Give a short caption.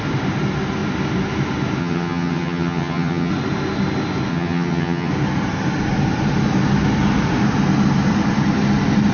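One-colour flexo varnish label printing machine running with a steady mechanical hum.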